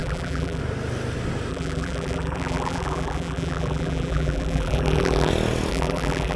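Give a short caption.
Riding a Yamaha motor scooter: its engine runs steadily under heavy wind rumble on the microphone.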